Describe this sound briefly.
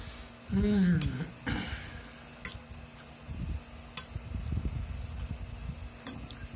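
Metal fork clicking and scraping against a glass plate, a dozen separate clinks spread out, with chewing and mouth sounds in between.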